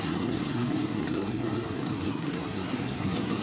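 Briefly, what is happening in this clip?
Motorcycle engines running steadily: a continuous low engine drone that holds an even level throughout.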